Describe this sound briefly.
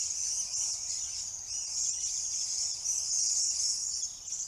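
Dense, continuous background chorus of high-pitched chattering and screeching from many lorikeets and parrots.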